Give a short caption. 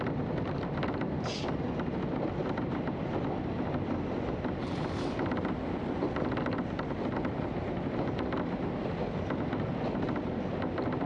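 Inside a KiHa 31 diesel railcar under way: a steady drone from the diesel engine and a rumble of wheels on rail. Two brief high-pitched noises come past the midpoint.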